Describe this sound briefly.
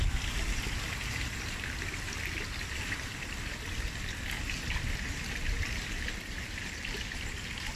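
Water trickling steadily from a tiered stone garden fountain.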